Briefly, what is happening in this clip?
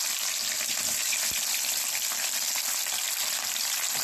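Hot oil sizzling in an iron kadai: cumin seeds and bay leaves frying lightly.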